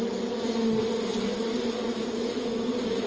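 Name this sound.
bees and birds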